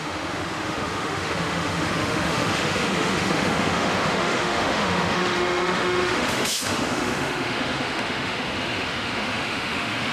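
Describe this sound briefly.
Diesel-hauled passenger train passing close by.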